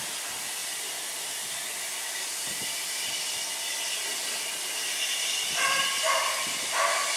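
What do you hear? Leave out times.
Steam-hauled train passing.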